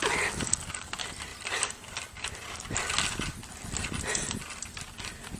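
Footsteps of a person walking on a concrete sidewalk: an uneven series of short knocks and scuffs, with some rubbing from the hand-held camera.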